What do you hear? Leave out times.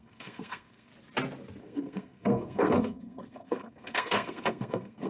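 A sealed trading-card hobby box being unwrapped and handled. Plastic wrap crinkles and tears, and the cardboard box gives short taps and scrapes.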